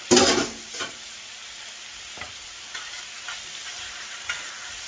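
Rice noodles and greens sizzling softly in a stainless steel frying pan as they are stirred with chopsticks, with a few light clicks of the chopsticks against the pan. A brief loud clatter comes about half a second in.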